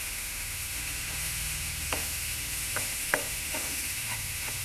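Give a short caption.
Chicken pieces and tomato sizzling in a frying pan on a high gas flame while being stirred with a spatula.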